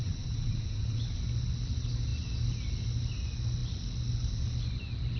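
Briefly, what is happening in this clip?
Bald eagles squeeing: several short runs of quick, high squealing notes, over a steady hum and insect drone.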